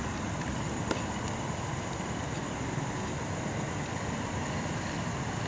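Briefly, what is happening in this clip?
Steady road traffic noise, with a few faint clicks.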